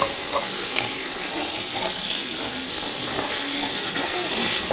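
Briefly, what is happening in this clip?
Animal calls: scattered short pitched calls and glides.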